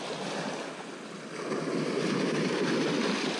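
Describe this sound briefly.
Sea waves breaking and washing up a shingle beach.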